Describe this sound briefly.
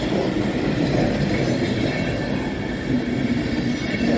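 A DB Intercity train hauled by an electric locomotive passes close by at a station.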